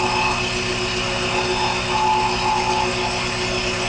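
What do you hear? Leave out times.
Mini metal lathe running steadily with a constant motor whine while the cutter turns a bronze workpiece.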